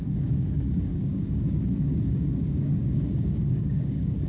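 Steady low rumble of a Boeing 777-300's jet engines and airflow, heard inside the passenger cabin as the airliner climbs after takeoff.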